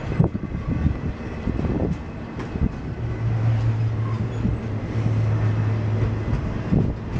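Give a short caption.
Freight train of double-stack container well cars rolling past on the rails: a steady low rumble of wheels with irregular knocks and rattles from the cars.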